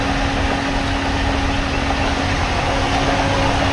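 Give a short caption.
A steady mechanical hum with a low droning tone over a noisy hiss, unchanging throughout.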